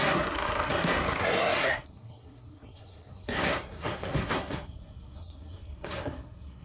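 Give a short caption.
Small electric motor and gearbox of a DIY toy tractor running steadily under load as it drags a plough through sand.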